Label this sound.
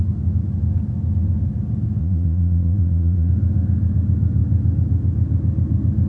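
diesel locomotive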